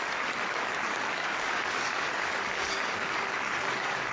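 Studio audience applauding, a dense steady clapping that begins to fade near the end.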